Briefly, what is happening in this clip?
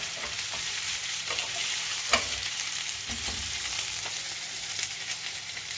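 Lamb chops, now cooked through, sizzling in an oiled grill pan: a steady, fairly faint hiss broken by a few sharp clicks.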